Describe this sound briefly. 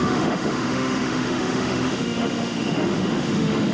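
Dirt bike engine running steadily under way, its note dipping briefly a couple of times.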